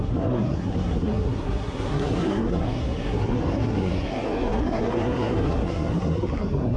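Wind buffeting the microphone over the steady rush of surf breaking on a sandy beach.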